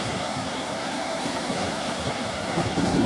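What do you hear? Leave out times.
Steady rushing of water churned by the S.S. Badger's propeller wash as the ferry backs into its slip.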